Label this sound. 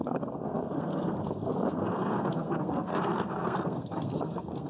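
measuring wheel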